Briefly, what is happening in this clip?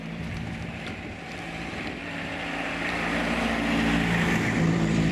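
A motor vehicle passing close by on the road.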